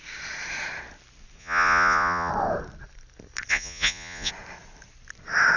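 Close-up ear-nibbling mouth sounds on a binaural microphone: soft breathy swishes about a second long that slide down in pitch, and two sharp wet clicks a little past the middle.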